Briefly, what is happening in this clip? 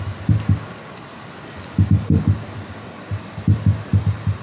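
Kitchen handling sounds: a spoon scraping and knocking thick green smoothie out of a plastic food-chopper bowl into a glass mug, with scattered sharp clicks and clinks.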